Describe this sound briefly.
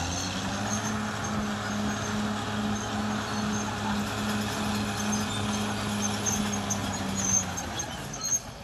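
Caterpillar D6R XL bulldozer's diesel engine running hard.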